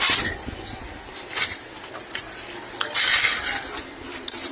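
A few short, crisp snaps and rustles as ripe grapes are plucked off the bunch and chewed. The loudest comes just after the start, with a longer hiss about three seconds in.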